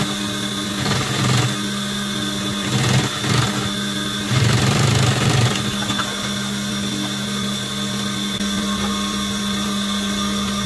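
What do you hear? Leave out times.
Industrial sewing machine, its motor humming steadily, with several short runs of stitching.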